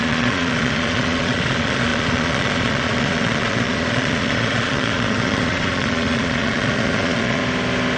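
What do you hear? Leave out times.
John Deere 3038E compact tractor's three-cylinder diesel engine running steadily as the tractor brings its loader forks up to the load.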